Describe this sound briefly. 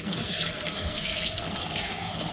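Kitchen sink pull-out spray tap running, its stream spattering over a whole raw chicken held under it: a steady hiss of running water.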